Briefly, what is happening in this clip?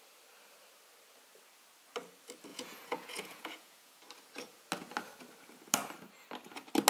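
Clicks and knocks of a Corsair Vengeance RGB Pro memory stick being pressed into a motherboard's DIMM slot and its retention clips closing.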